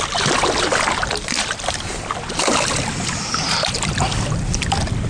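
Hooked speckled sea trout thrashing at the surface beside a kayak, throwing up a string of irregular sharp splashes, the loudest a little under 1.5 and 2.5 seconds in.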